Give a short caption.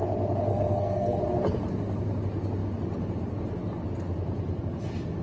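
Colormaq LCA12 top-loading washing machine turning its basket.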